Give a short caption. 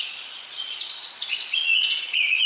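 A songbird singing in woodland.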